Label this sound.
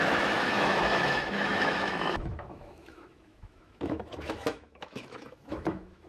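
blender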